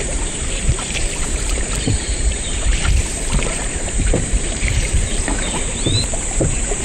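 Floodwater sloshing and lapping around a small boat moving across a flooded river, with a steady low rumble and irregular low thumps of wind on the microphone.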